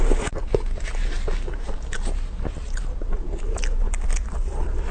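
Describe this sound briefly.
Close-miked eating: biting into and chewing soft cream-filled durian crepe pastries, a run of many short wet mouth clicks with no talking. A steady low hum sits underneath.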